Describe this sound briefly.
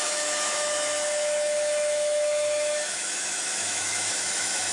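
CNC router's 4.5 kW spindle cutting a curved groove into an MDF board. It makes a loud, steady hiss, with a whining tone that comes and goes.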